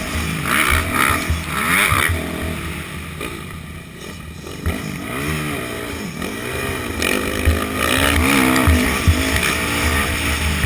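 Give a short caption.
Yamaha YZ250F four-stroke single-cylinder dirt bike engine heard from the rider's helmet camera, revving up and dropping back again and again through gear changes while being ridden hard around a motocross track, with other dirt bikes' engines nearby.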